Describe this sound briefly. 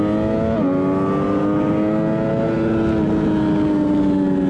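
2012 Triumph Daytona 675R's three-cylinder engine at racing speed, heard onboard.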